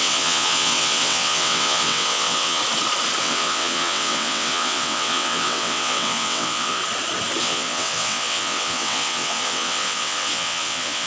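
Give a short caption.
Shallow forest creek running over rocks: a steady rushing of water.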